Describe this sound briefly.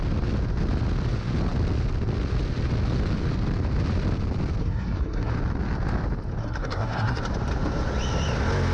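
Polaris RZR side-by-side racing off-road at speed: the engine runs hard under a steady noisy wash of wind and terrain.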